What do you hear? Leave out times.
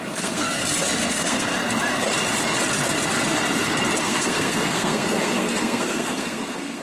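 KRL commuter electric trains: a JR 205-series train running past with steady rumble and wheel clatter.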